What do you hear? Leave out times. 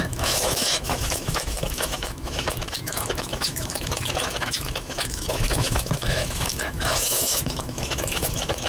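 Close-miked eating sounds sped up to double speed: a hand mixing and squishing rice and mutton curry in a tray, with dense crackly chewing and mouth noises.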